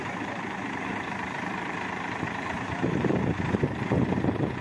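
Crane truck's diesel engine idling steadily. About three seconds in, a louder, uneven low rumble joins it.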